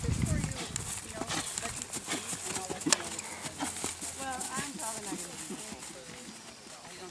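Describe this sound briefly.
A horse trotting on dry, hard ground.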